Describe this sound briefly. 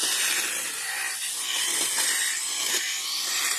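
Battery-powered electric hedge trimmer running, its reciprocating blades shearing through tea bush shoots: a steady rasping noise dotted with many short crackles of cut leaves and stems.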